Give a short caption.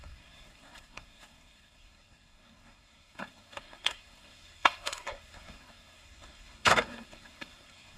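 Scattered clicks and taps of hard plastic being handled as the wiring connector, held by a wire spring clip, is worked off a Jaguar XJ8 X308 indicator lamp.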